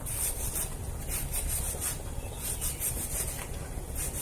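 A knife shredding half a head of red cabbage held in the hand: runs of quick, crisp slicing strokes, several a second, with short pauses between runs.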